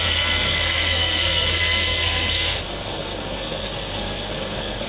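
Yaesu G-1000DXC rotator controller humming steadily while it drives the antenna rotor round to its new heading, then stopping about two and a half seconds in as the rotor gets there.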